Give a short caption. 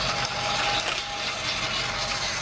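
Battery-powered TrackMaster toy engine (Spencer) running along plastic track, a steady mechanical whir of its small gear motor and wheels.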